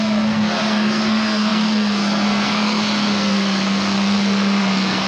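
Pro Stock pulling tractor's turbocharged diesel engine running flat out under load as it drags the sled, a loud, steady drone whose pitch dips slightly about one and a half seconds in.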